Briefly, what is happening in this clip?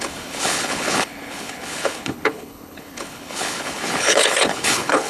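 A portable radio cassette player being handled: plastic clicks of its buttons and rustling, with two louder noisy stretches.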